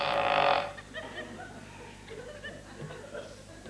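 Studio audience laughing, a short burst that stops about a second in.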